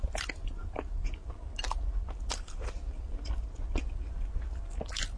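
Close-up eating sounds of a flaky baked pastry being broken apart, bitten and chewed: sharp dry crackles come every half second to a second. A steady low hum runs underneath.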